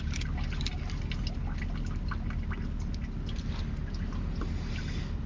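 Fillet knife slicing along the back and ribs of a hardhead catfish on a plastic cutting board: a steady run of small, irregular clicks and crackles.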